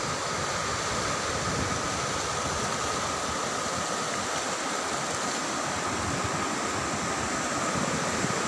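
Steady rush of surf breaking and washing up a sandy beach, with wind buffeting the microphone, stronger near the end.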